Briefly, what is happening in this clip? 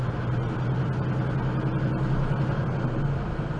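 Steady low engine hum and road noise inside the cab of a large vehicle driving slowly.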